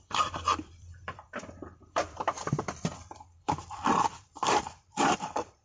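Coconut meat being pried and scraped out of the shell with a hand tool: irregular crunching and scraping strokes, with a few sharper cracks. A faint low hum stops about three and a half seconds in.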